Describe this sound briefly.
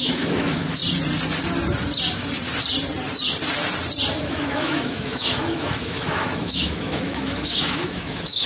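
Hands crumbling dry blocks of sand and gritty red dirt: irregular gritty crunching, with grains and small gravel pouring onto sandy ground.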